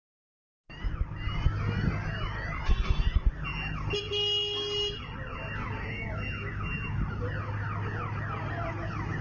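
A car alarm sounding, starting about half a second in: a tone that sweeps downward over and over in quick repeats, with a brief steady tone about halfway through.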